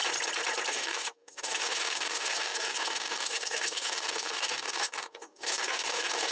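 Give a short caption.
A hacksaw blade cutting through a thick steel part clamped in a bench vise. A few light metal clicks and knocks come first.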